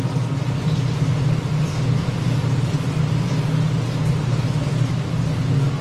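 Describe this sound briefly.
Hot water poured from an electric kettle in a steady stream over the skin of a raw fish fillet, splashing through a plastic basket into a sink, to scald the skin.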